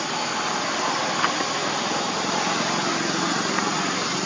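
Steady outdoor background noise, an even hiss with no distinct source, with one faint click about one and a half seconds in.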